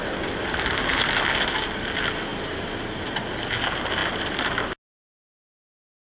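Steady outdoor background hiss with scattered small ticks, and one brief high-pitched bird chirp falling in pitch about four seconds in. The sound cuts off abruptly just before the end.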